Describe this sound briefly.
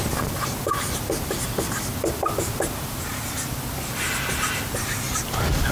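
Dry-erase marker squeaking on a whiteboard in a run of short strokes as a word is written, faint overall. A low thump comes shortly before the writing starts.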